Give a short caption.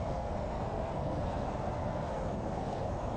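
Car driving at a steady speed: even engine and road noise without change.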